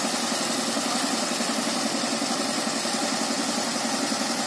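Power tiller's single-cylinder diesel engine idling with a steady, even chug.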